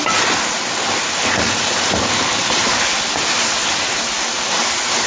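Chicken and spiced masala sizzling in hot oil in a karahi, at the frying stage where the oil has separated at the sides. A wooden spoon stirring through it gives a few light knocks and scrapes in the first few seconds.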